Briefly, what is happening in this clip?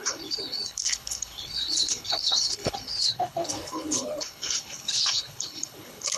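Chickens clucking softly at intervals.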